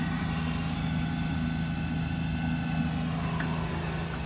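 Steady, even low hum of a running motor.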